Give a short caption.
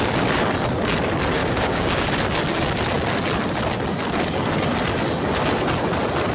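Steady, loud rush of wind buffeting the microphone, mixed with the running noise of a moving passenger train on its rails, heard from an open coach door.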